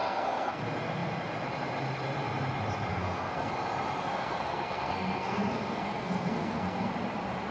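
Radio-controlled model trucks driving, heard as a steady mechanical hum and whine over a busy hall's background noise; a higher whine stops about half a second in, and a wavering low hum comes and goes later.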